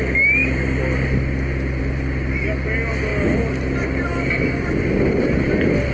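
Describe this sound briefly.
Fire engine's diesel engine running steadily, a low even drone.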